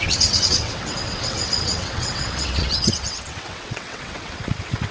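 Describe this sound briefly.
Outdoor ambience in rain.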